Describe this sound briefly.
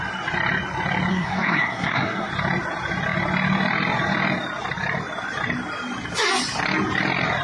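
Engine of a heavily loaded chiva bus running under load on a muddy road.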